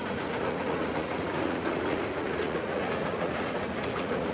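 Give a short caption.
Freight train cars rolling steadily across a low railroad bridge, the wheels clicking over the rail joints, with a continuous rumble.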